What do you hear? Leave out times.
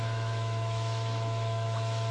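A steady low-pitched hum with several fainter steady higher tones above it, unchanging throughout, with a few faint brief handling sounds.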